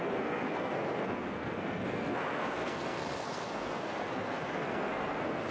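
Loud, steady wind rushing over the camera microphone as a tandem skydiving pair descends under the parachute.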